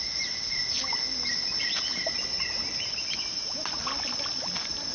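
Forest riverbank ambience: a steady high insect whine with a fainter, lower steady tone beneath it, scattered short bird chirps, and a few sharp clicks, the loudest just before four seconds in.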